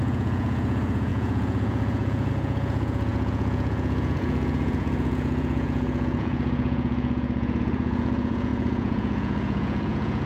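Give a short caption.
Wheel Horse C-160 garden tractor's Kohler single-cylinder engine idling steadily, with no revving.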